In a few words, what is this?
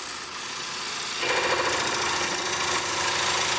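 lathe coring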